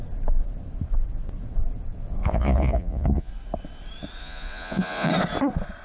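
Arrma Infraction V2 RC car's brushless electric motor whining on a high-speed pass, the whine rising in pitch in the second half. Wind buffets the microphone throughout, with a loud rushing noise about two and a half seconds in and another burst near the end.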